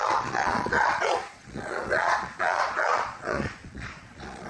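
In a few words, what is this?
dog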